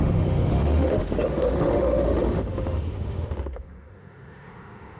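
A motor vehicle engine running and revving, then dropping away to a faint background about four seconds in.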